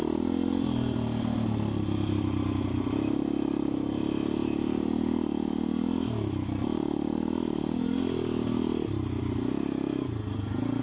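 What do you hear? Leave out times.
A pit bike's small single-cylinder engine is heard from the rider's seat as it is ridden on a dirt track. The engine note rises and falls with the throttle and drops away briefly several times as the throttle closes.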